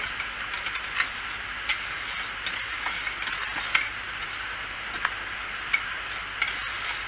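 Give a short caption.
Wire whisk stirring thick hot-process soap paste in a ceramic slow cooker crock, with rapid scraping and clicking against the crock.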